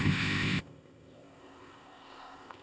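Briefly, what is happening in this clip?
JZ straight-six engines of two drift cars, a BMW E46 M3 among them, revving hard through a tandem drift, the pitch climbing and falling with each throttle blip, with tyre noise.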